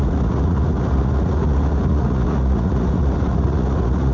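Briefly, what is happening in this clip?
Light single-engine propeller aircraft in cruise flight, heard from inside the cockpit: the engine and propeller run steadily, with airflow noise, loud and unchanging throughout.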